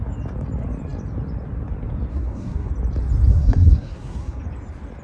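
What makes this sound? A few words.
wind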